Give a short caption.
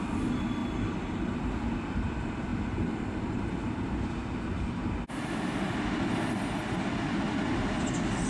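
Passenger trains running through a station: the steady rolling noise of coaches moving along the platform.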